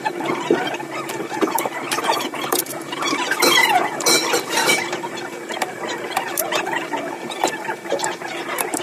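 Small scattered clicks, taps and scrapes of a soldering iron tip and pliers working on a circuit board, desoldering and pulling out 1N4007 diode leads; the busiest clicking is about two and a half to four seconds in, over a faint steady hum.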